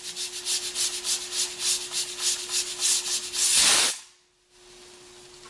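Stovetop pressure cooker whistling: steam escapes past the weighted valve in a rapid pulsing hiss, about six pulses a second, building to one loud blast about four seconds in that cuts off suddenly. The whistle signals that the cooker has come up to full pressure.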